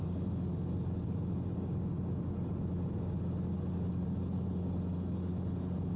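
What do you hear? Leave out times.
Cabin sound of a Mitsubishi Lancer Evolution X MR on the move: its turbocharged 2.0-litre four-cylinder, fitted with an aftermarket exhaust, drones steadily over tyre and road noise at a fairly constant speed.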